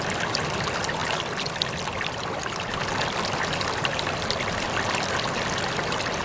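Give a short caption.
Water in a home aquarium trickling and splashing steadily, a continuous fine crackle of moving water with no change in rhythm.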